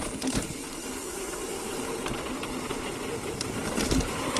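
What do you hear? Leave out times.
Mountain bike riding fast down a dirt jump trail: a steady rush of tyres on dirt and air past the microphone, rising and falling with speed, broken by several short knocks and rattles from the bike over bumps and landings.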